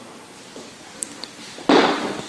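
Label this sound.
footsteps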